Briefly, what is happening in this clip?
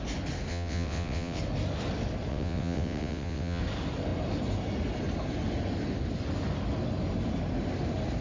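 Freight train cars rolling past close by: a steady rumble of steel wheels on rail, with clicking as the wheels pass over rail joints.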